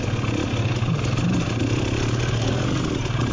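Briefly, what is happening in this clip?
Off-road motorcycle engine under way, revving up and down in repeated bursts of throttle as the bike climbs a rough dirt and rock trail.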